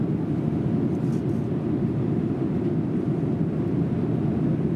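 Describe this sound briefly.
Steady cabin noise of a Boeing 787-8 airliner in flight, heard from a rear seat: an even, deep rush of engines and airflow, with a faint steady tone above it.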